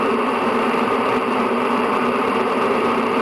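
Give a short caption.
Bathroom exhaust fan running steadily: an even rush of air with a constant low hum, unchanging throughout.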